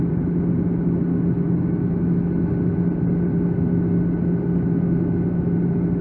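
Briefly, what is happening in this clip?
Steady drone of a jet airliner in flight, heard inside the cabin.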